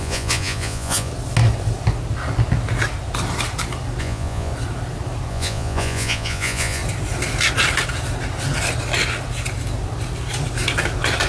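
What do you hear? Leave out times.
Chipboard pieces of a handmade album being handled and pressed together: faint scattered rustles and small taps.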